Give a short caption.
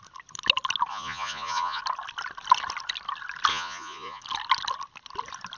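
Water moving around a submerged camera, heard through its waterproof housing.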